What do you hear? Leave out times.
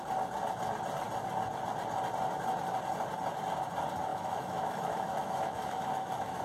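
Steady machine drone with a constant mid-pitched whine, unchanging throughout.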